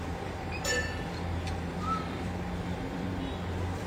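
A single light clink of metal or glass about a second in, with a brief ring, over a steady low hum.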